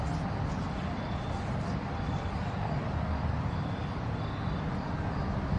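Diesel-electric freight locomotive running at low throttle, a steady low rumble.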